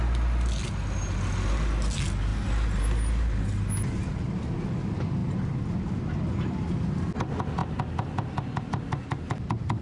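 Low rumble of street traffic, then, about three-quarters of the way in, a meat cleaver starts chopping roast pork belly on a wooden chopping block: fast, even chops of about five a second.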